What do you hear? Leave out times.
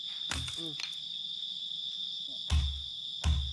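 Machete chopping into a roasted bamboo tube of khao lam to split it open: a series of irregular sharp knocks.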